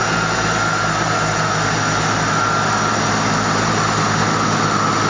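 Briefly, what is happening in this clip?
Class 159 diesel multiple unit pulling out of the station: the underfloor diesel engines run under power with a high whine over the engine note, and the carriages roll past on the rails.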